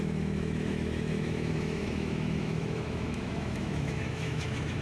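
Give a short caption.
Street traffic with small motorcycle engines running and passing.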